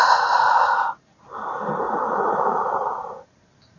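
A woman's breathing, heard plainly: two long, airy breaths. The first ends about a second in, and the second lasts about two seconds, during the effort of a controlled Pilates roll-back from sitting to lying.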